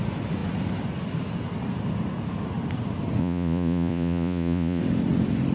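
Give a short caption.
Road traffic.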